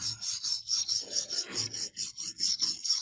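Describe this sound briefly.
Hand work on a rusty axe head and a wooden handle blank, heard as scraping and rubbing in several runs.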